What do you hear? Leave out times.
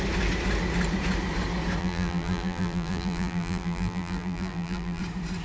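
WDM3D diesel locomotive running light as it pulls away, its engine giving a steady low pulsing note.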